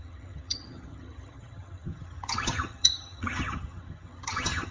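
Stepper motor of a DIY cell spot welder driving the electrode head down, a sharp click with a short high beep, then the motor lifting the head back up. The cycle runs twice, about two seconds apart, after a single short button beep near the start.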